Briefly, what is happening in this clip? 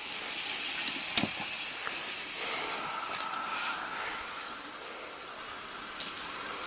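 Marbles rolling along plastic roller-coaster-style marble-run track, a steady rattling hiss with scattered sharp clicks.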